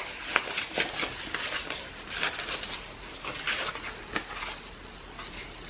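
Paper and card tags rustling and clicking as they are handled and slid in and out of a paper pocket, in short irregular bursts.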